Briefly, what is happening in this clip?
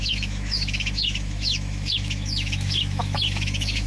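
Young chickens, about nine weeks old, peeping.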